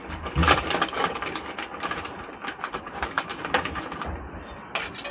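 Irregular clicking and rattling of hands handling wiring and small light-fitting parts, with two low thumps about a second apart near the start and one last click a little after four and a half seconds in.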